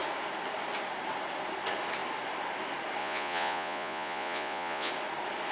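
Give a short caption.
G&E 20-inch mechanical shaper running, its ram stroking back and forth with a steady mechanical clatter and regular ticking, and louder sharp clacks here and there.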